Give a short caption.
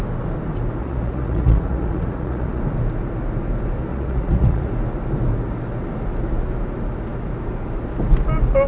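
A car driving at road speed, heard from inside the cabin: a steady low rumble of tyres and engine.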